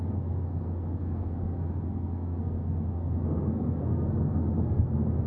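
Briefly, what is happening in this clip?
Volkswagen Golf 6 GTI Edition 35 driving at road speed, heard from inside the cabin: a steady low hum from its 2.0-litre turbocharged four-cylinder engine under tyre and road noise.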